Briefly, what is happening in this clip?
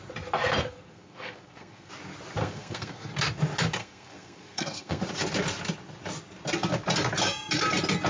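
Cookware and utensils being handled at close range: irregular clinks, knocks and taps.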